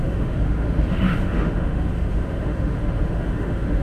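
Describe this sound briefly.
Car cabin noise while driving at a steady cruising speed: a steady low rumble of tyres and engine, broken by a few brief knocks.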